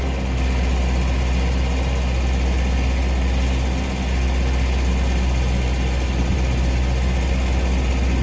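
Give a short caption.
Caterpillar 306 mini excavator's diesel engine running with a deep, steady drone while the boom and bucket are worked.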